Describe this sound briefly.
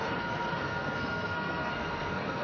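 Running machinery on a gear factory's shop floor: a loud, even mechanical din.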